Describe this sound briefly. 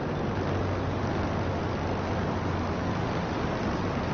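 Boat under way: a steady low engine drone under a constant rush of wind and water.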